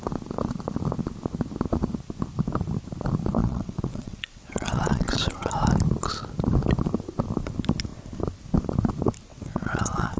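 A dark plastic cap over a microphone's grille being rubbed, tapped and tilted by fingertips, giving a dense, muffled scratching and clicking close to the mic. About four and a half seconds in, breathy mouth sounds join for around two seconds.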